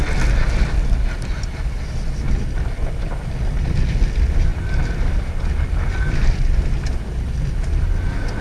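Car engine running under throttle with tyre and wind noise, heard from inside the cabin as the car slides sideways on ice; a steady low rumble.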